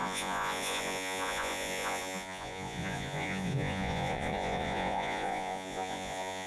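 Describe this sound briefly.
Underwater sound of a scuba diver breathing through a regulator, with rushes of exhaled bubbles a few times, over dense crackling clicks.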